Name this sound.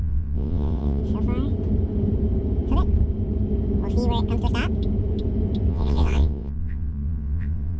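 car interior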